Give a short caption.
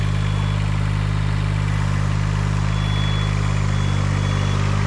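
Engine of a tracked spider lift running steadily.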